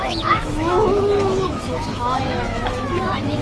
Outdoor Cafe, Croft Castle, Leominster, UK - Cafe
Voices in the courtyard near the outdoor cafe at this National Trust property in the Herefordshire countryside. MixPre 3 with 2 x Rode NT5s.
14 May 2019, ~13:00